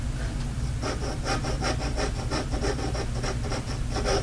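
A 2H graphite pencil scratching across paper in quick, repeated short strokes, starting about half a second in, as a head outline is sketched.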